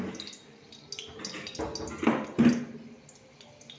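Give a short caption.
Steel kitchen vessels being lifted and set down on a counter.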